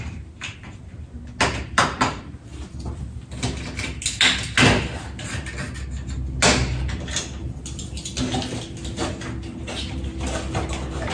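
Old window blind being worked loose from its mounting brackets: irregular clicks, knocks and rattles of the blind and its metal hardware, the loudest about four and a half seconds in and again about six and a half seconds in.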